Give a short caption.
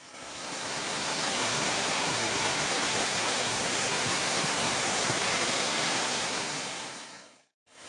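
Waterfall: a steady rush of falling water, loud and even.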